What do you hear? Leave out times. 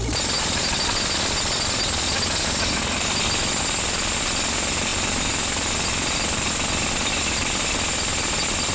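Pneumatic jackhammer hammering continuously into rock and hard ground, starting almost at once and running without a break. A steady high-pitched whine runs through it.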